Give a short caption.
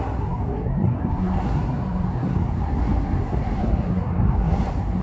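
Steady road and engine rumble of a car driving at town speed, heard from inside the cabin.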